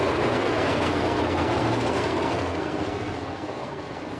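Racing motorcycle engine at high revs, heard from inside the pit garage as the bike passes and fades away, its pitch drifting slowly down.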